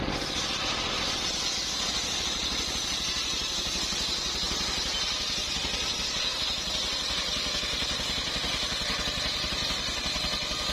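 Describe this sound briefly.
Homemade engine-driven table circular saw ripping a log lengthwise: the engine runs steadily under load while the big blade cuts through the wood with a continuous high whine.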